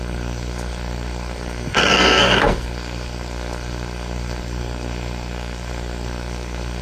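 Steady low hum, with one short creak about one and a half seconds in that ends in a sharp click.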